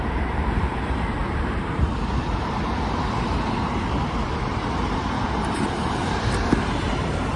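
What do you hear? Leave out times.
City street traffic noise.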